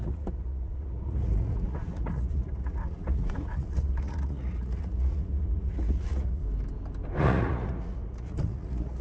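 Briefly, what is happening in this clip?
Car moving slowly.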